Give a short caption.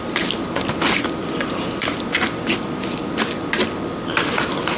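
Close-miked chewing of stir-fried flat rice noodles: wet mouth smacks and sharp clicks at irregular intervals, with no talking.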